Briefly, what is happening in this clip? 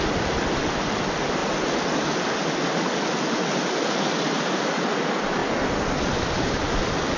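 Steady, loud rush of flowing water, with a low rumble coming and going underneath.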